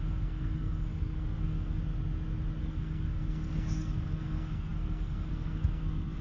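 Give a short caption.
Car running, a steady low rumble with a constant hum, and a few faint clicks.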